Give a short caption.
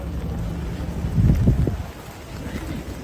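Rainy city street ambience: steady rain and wet-pavement noise with passers-by talking.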